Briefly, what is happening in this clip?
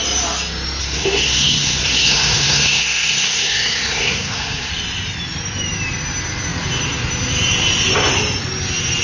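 Handheld angle grinder cutting metal, its high whine wavering up and down in pitch throughout.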